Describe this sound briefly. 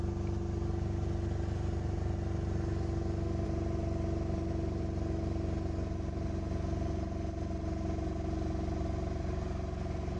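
Heavy vehicle's diesel engine running steadily as it drives along. It is heard from inside the cab, with road and wind noise over an even drone that neither rises nor falls.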